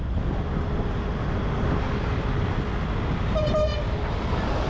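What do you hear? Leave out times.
Skoda Rapid driving through city traffic: a steady low rumble of road and engine noise.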